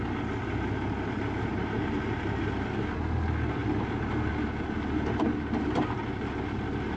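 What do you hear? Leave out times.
Valtra 8350 tractor's diesel engine running steadily to drive the hydraulics of a Palms forestry crane loading logs.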